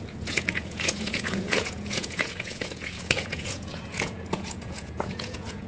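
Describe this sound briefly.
Thin disposable plastic gloves crinkling and soft egg-and-flour dough squishing as hands knead it in a glass bowl.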